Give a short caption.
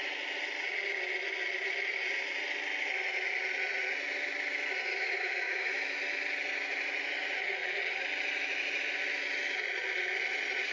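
Scale model Cat 966 wheel loader running.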